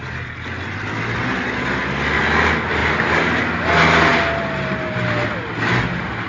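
Monster truck engine revving under load as the truck climbs onto and rolls over a crushed car, loudest about four seconds in as the tyres mount the car. A long, slightly falling tone sounds briefly over it just after the peak.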